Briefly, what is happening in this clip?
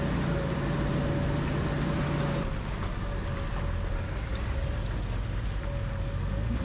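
A Jeep driving on an off-road trail.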